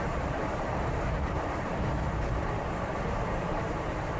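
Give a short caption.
MTR Tsuen Wan Line M-train running through a tunnel, heard from inside the car.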